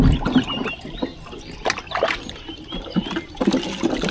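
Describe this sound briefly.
Water sloshing and splashing, with irregular knocks and clunks scattered through.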